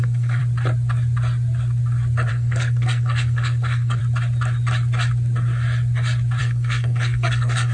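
Paintbrush stroking back and forth across paper, blending two wet colours together: a quick run of faint scratchy strokes, about three a second, over a steady low hum.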